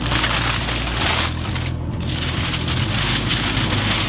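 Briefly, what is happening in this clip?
Aluminium foil crinkling and rustling as hands fold it tightly around a rack of ribs.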